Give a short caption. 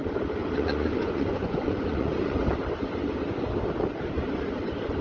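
Tower ladder fire truck's diesel engine running steadily, a continuous drone with a steady pitch.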